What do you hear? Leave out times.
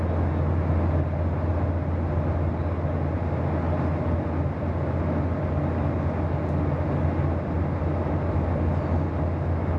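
Airliner cabin noise in cruise: a steady low hum with an even rushing of engine and airflow noise, heard from inside the cabin.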